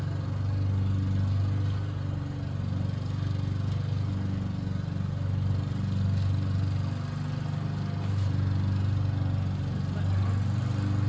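A steady low mechanical hum, like a motor running, swelling and easing a little in level.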